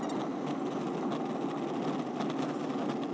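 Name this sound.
car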